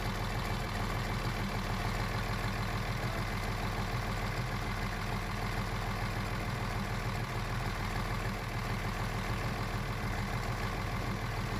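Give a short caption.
V6 Cummins diesel engine in an International Harvester tractor idling steadily, running on its own after being crash-started.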